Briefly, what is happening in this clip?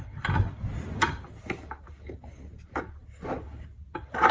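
Wooden baby toy pieces clacking and rattling as they are handled: a quick, irregular run of sharp knocks and clicks.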